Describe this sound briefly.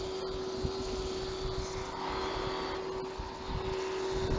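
Electric pressure washer running with a steady motor whine, its water jet hissing as it blasts grime off a gearbox casing.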